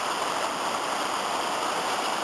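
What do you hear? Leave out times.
River in spate after heavy rain, rushing over boulders and rapids in a continuous roar of white water. It grows steadily louder as the rapids get closer.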